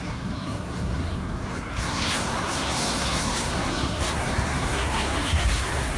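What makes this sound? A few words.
burning matches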